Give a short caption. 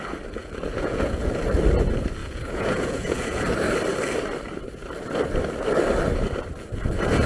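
Skis carving down packed snow.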